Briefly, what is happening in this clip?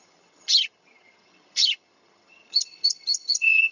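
Recorded sparrow calls.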